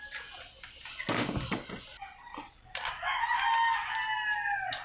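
A sharp knock about a second in, then a rooster crowing once: one drawn-out call of about two seconds that sags in pitch at the end.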